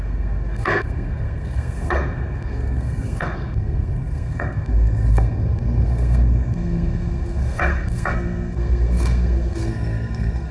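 Chef's knife slicing through peeled gold kiwi and knocking on a wooden cutting board, about eight separate cuts roughly a second apart, the first the loudest.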